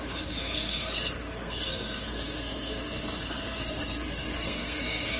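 Plume agate cabochon on a dop stick being ground against a wheel of a cabbing machine: a steady grinding hiss over the machine's low hum, dropping away briefly about a second in.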